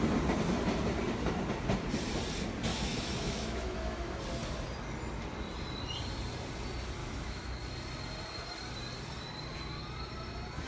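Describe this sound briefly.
Kawasaki R68A subway train pulling into a station: steel wheels rumble and clatter on the rails, getting louder as the cars pass close by, with wheels squealing.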